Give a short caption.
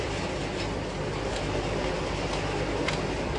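Turbocharged direct-injection Volvo engine running steadily with a compression gauge fitted to one cylinder, during a running compression test.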